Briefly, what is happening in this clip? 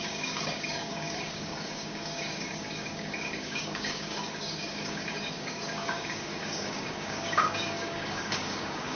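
Nocino (walnut liqueur) being poured through a filter, running and trickling steadily, with a few short knocks along the way.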